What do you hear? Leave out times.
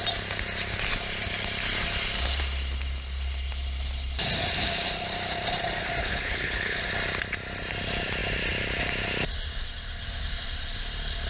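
Motorcycle engine running at road speed, with wind noise over the microphone. The engine's pitch shifts up and down several times.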